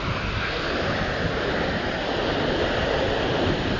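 Steady rush of a waterfall and the white-water creek below it, with some wind buffeting the microphone.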